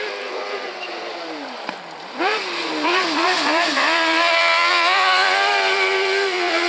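Autocross buggy's engine revving hard. Its pitch falls about one and a half seconds in, then rises and wavers with quick throttle changes as it gets louder and close, then holds high and steady.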